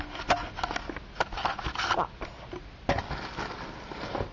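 Scissors cutting and tearing into a cardboard box: irregular crunching snips and cracks of stiff cardboard, a dozen or so in a few seconds.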